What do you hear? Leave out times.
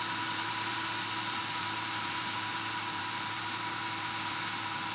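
Massey Ferguson 9895 combine harvester running steadily while cutting and threshing wheat: a constant machine hum with several steady whining tones over a broad rushing noise.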